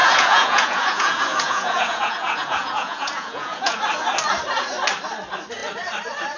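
Audience laughter, loudest at the start and slowly dying away over several seconds.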